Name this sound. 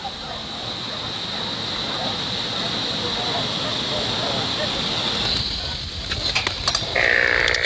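balloon burner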